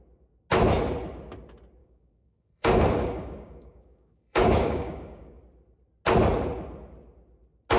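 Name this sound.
pistol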